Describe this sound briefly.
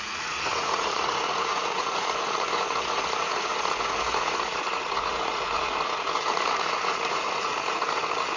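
Small battery-powered electric motor in a 3D-printed flapper paddle boat running steadily, driving the plastic flapper mechanism with a continuous mechanical whirr that is a bit noisy.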